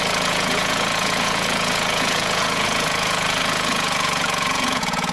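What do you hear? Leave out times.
Johnson Colt two-horse two-stroke outboard being started in a test barrel: a few short bursts of cranking and coughing.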